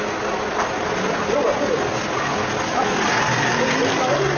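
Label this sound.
ambience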